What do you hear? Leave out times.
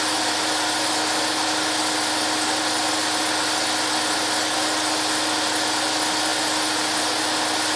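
Home-movie film projector running: a steady mechanical whir of its motor, fan and film transport with a constant hum, unchanging throughout.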